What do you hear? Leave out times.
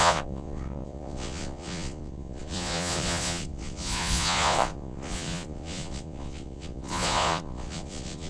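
Hands rubbing and squeezing dry sifted sand-cement powder in a bowl.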